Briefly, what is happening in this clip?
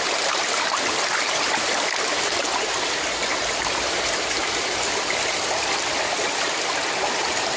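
Creek water running and splashing around a plastic gold pan being worked under the surface to wash out gravel and clay.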